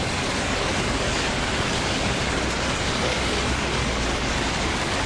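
Steady, even hiss of background noise with no distinct events.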